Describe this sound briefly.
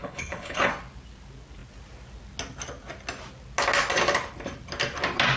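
Metal clinks, clacks and scrapes from a stopped mini lathe's tailstock and drill chuck being handled and set in place.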